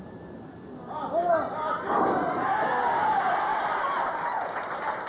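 A bowling ball lands on the wooden lane with a sharp thud just after release. About two seconds later a crowd of spectators breaks into loud cheering and shouting as the ball carries for a strike.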